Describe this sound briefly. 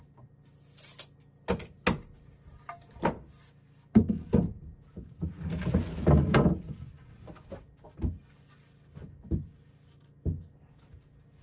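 Irregular wooden knocks and thuds from carpentry work, about a dozen.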